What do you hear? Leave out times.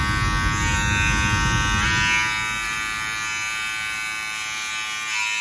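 Small electric beard trimmer buzzing steadily as it cuts the beard along the cheek, shortening the sideburns.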